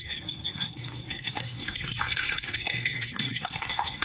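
A metal fork beating an egg in a ceramic bowl: rapid, uneven clinks of the tines against the bowl.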